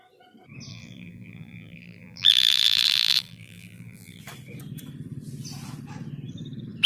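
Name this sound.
babbler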